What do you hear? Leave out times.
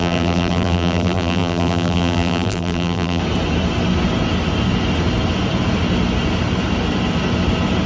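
Steady loud hum of running electric-motor-driven centrifugal pumps, with steady tones over it. A single click.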